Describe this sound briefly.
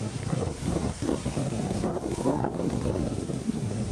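Wind gusting on the microphone, with leaves rustling in the breeze.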